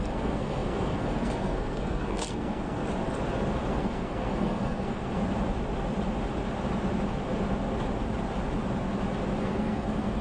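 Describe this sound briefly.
Inside a Scania coach bus cruising at highway speed.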